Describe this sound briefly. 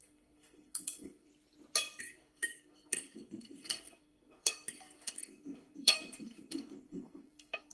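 Metal spoon, fork and knife clinking and scraping against glass dishes in many sharp, irregular clicks while rice and curry are eaten, with bouts of chewing in between.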